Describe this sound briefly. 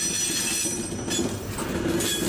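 Class 03 diesel shunter D2112 running steadily as it hauls a rake of empty wagons.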